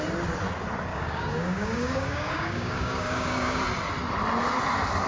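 Several drift cars sliding together, their engines revving up and down, with tyre squeal and skidding. The revs climb about one and a half seconds in.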